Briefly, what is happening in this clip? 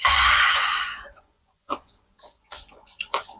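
Close-miked mouth sounds of a person eating spicy noodles.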